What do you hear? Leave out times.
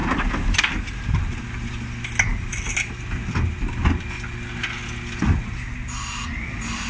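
Refuse lorry's rear bin lift tipping wheelie bins.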